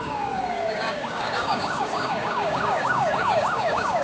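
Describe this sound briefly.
Emergency vehicle siren: a slow wail falling away.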